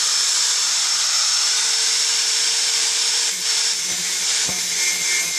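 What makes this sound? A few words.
angle grinder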